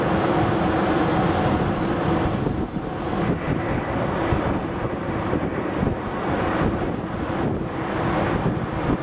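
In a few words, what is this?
jet engine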